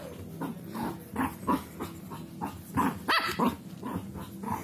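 Shih Tzu barking and growling in a run of short yappy barks, the loudest pair a little after three seconds in, with low growling between them: an angry, agitated small dog.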